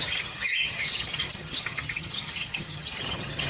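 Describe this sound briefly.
Budgerigars bathing in a shallow water dish: wings flapping and water splashing, with a few short chirps now and then.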